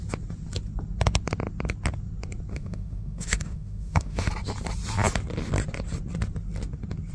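Irregular scratching, rustling and clicking close to the microphone, typical of a hand or clothing rubbing on a phone as it is held. It is busiest in the middle, with a longer scrape around four and a half seconds in, over a steady low hum.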